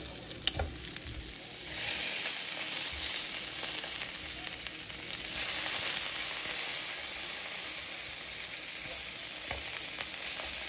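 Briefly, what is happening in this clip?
Chorizo sausages sizzling in hot fat in a nonstick frying pan while browning, with occasional clinks of a metal spoon against the pan as they are basted and turned.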